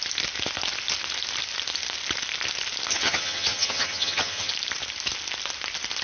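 Food frying in hot oil: a steady sizzle with frequent sharp crackles and pops.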